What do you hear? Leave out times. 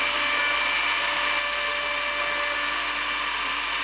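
Hobby CNC router's spindle running as its bit mills a relief carving into a wooden board: a steady whine over the cutting noise.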